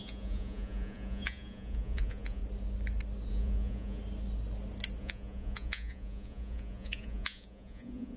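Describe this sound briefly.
Scattered short, sharp clicks and light plastic handling noise from a car remote key as its button is pressed and its parts are fitted together. The clicks come from testing the reinstalled push-button switch.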